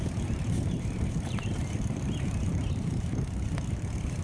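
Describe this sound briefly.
Wind rumbling on the microphone while riding a bicycle along an asphalt road, with tyre noise and a few light clicks from the bike.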